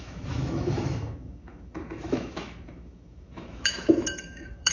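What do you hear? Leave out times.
Metal fork clinking and scraping against a ceramic bowl as beaten eggs are stirred, with several sharp clinks that ring briefly.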